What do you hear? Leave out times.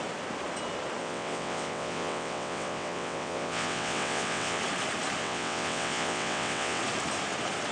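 Muddy floodwater rushing in a turbulent torrent under a railway track, a steady loud roar of churning water.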